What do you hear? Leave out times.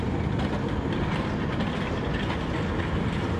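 Electric trams running on street track: steel wheels rumbling and clicking over rail joints and points, with wheel squeal on the curves.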